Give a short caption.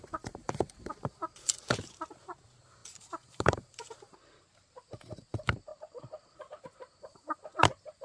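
Chickens clucking in short runs of quick notes, with a few sharp knocks in between.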